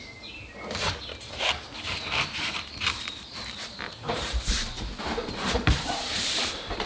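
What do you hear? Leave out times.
Hands sliding and pressing an engineered hardwood floorboard down into glued subfloor: irregular soft rubs, taps and knocks of the plank against the neighbouring board.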